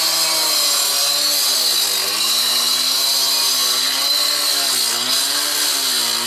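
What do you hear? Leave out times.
Handheld cut-off saw cutting a concrete sidewalk.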